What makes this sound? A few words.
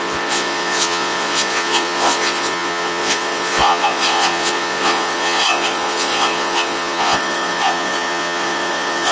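metal parts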